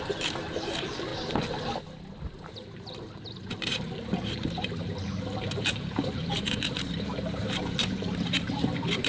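A cleaver cutting into and prying the peel off raw cassava roots: irregular short scrapes and crisp clicks of the blade on the root, over a steady background hiss.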